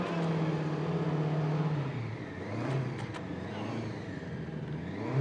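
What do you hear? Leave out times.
Small hovercraft's engine and ducted thrust fan running at speed, a steady loud drone.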